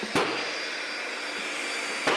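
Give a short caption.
Hydraulic press pump running steadily under load as the press pushes a drive shaft out of its gear.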